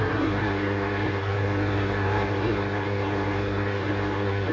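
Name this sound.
drain pump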